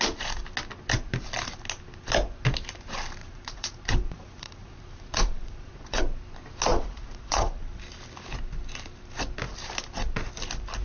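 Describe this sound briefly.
Thick slime mixed with eyeshadow being squeezed, kneaded and poked by hand, giving sharp wet clicks and pops in quick clusters.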